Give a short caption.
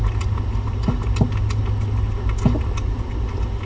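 A cat eating wet food from a stainless steel bowl.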